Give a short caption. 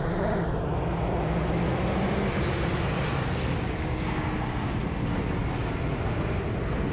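Jeep Grand Cherokee SUV's engine running hard under steady load as it climbs a snowy slope, with the tyres churning through snow.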